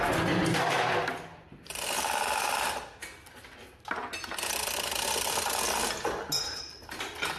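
A hand chain hoist being pulled to lift a heavy snowplow: its chain rattles and the hoist's ratchet and gears clatter in several pulls, with short pauses between them.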